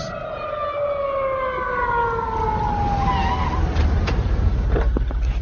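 A siren-like wail of several tones, sliding steadily down in pitch over about four seconds, followed near the end by a run of sharp clicks.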